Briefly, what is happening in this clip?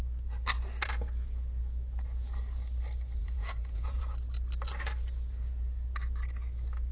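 Steel tweezers and a pry tool clicking and scraping against an iPhone 7's metal frame and battery as the battery is levered loose from its stuck adhesive, over a steady low hum.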